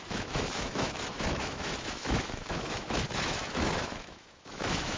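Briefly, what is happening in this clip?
Loud, harsh crackling noise, like heavy static: the commercial's soundtrack distorted beyond recognition by an editing effect.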